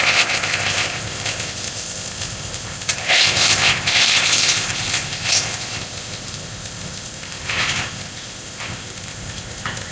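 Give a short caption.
A perforated metal skimmer scraping and tossing rice in a metal kadai, over a frying sizzle.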